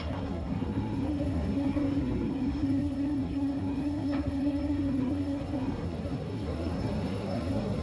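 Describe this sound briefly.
Caterpillar 320DL excavator's C6.4 diesel engine idling steadily, a constant low hum over a rumble.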